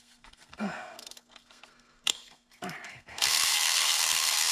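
Handheld power tool running steadily for a few seconds, starting about three and a half seconds in, while bolts are run out of the engine's intake. It follows a few light clicks and knocks of hand tools.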